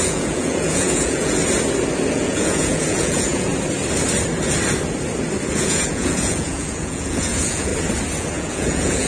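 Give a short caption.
Freight train of rail tank wagons rolling past close by: a steady rumble of wheels on the rails, with a few faint clicks now and then.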